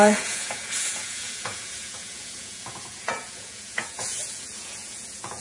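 A spoon stirring chicken stock into flour-coated vegetables in a pot, with a faint sizzle and a few light taps and scrapes against the pot about a second apart. It opens with a short hummed voice sound, the loudest thing here.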